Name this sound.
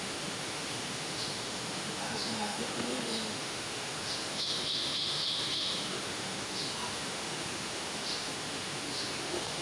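bird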